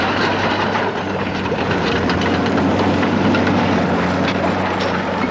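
A tracked lifeboat launching tractor's engine running with a steady hum, with the clank of caterpillar tracks and water splashing as the lifeboat carriage is pushed into the sea.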